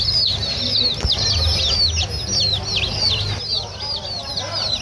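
A flock of baby chicks peeping continuously: many short, high, downward-sliding peeps overlapping several times a second. A single sharp click about a second in.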